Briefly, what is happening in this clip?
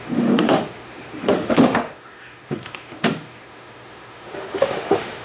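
Hands handling parts and tools at a workbench and in a pickup bed.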